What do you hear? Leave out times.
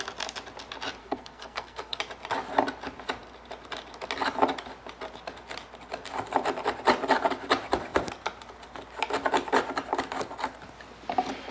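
Bent-shank paring chisel scraping across the bottoms of the half-lap notches in a wooden lattice bar, in repeated bursts of short rasping strokes, taking them about half a millimetre deeper because they were cut too shallow.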